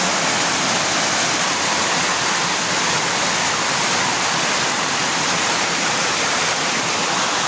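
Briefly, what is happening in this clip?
Small spring-fed stream rushing and splashing down rock cascades: a steady, unbroken water rush.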